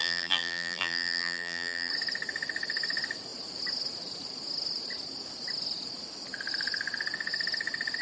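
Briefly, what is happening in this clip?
Crickets chirping in a steady pulsing rhythm.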